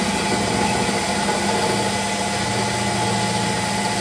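Warco lathe running with a 12 mm end mill, gently milling a slot in a shaft collar held on a milling slide; a steady, even machine hum with the light noise of the cut.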